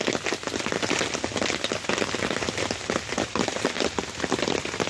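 Heavy rain pelting a tarp shelter overhead: a dense, irregular patter of drops striking the fabric over a steady hiss.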